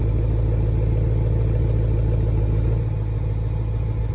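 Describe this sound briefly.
2019 BMW M550i's 4.4-litre twin-turbo V8 heard at the tailpipes, with one of its two exhaust resonators deleted. It drops back from a rev to a steady idle.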